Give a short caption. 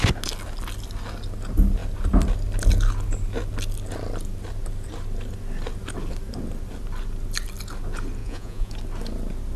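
Close-miked eating of steamed corn on the cob: repeated bites pulling kernels off the cob with small crisp pops, and wet chewing, at an irregular pace over a steady low hum.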